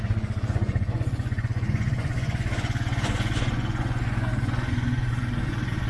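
Small motorcycle engine running steadily at an even cruising speed, heard from on board as it travels along a dirt road, with a fast, even putter.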